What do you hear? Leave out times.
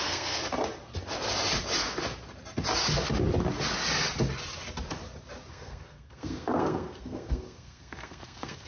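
Unboxing and handling noise: a foam packing insert, cardboard and plastic-wrapped metal oven accessories being lifted out of a box.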